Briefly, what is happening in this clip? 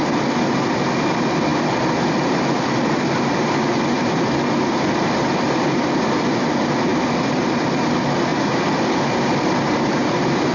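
Steady cabin roar of a Boeing 767-300ER in cruise: engine and airflow noise heard inside the cabin, even and unchanging.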